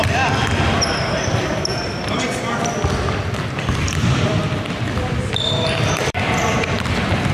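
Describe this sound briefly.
A basketball being dribbled on a gym floor during a game, with repeated bounces and players' voices calling out in a large indoor gym.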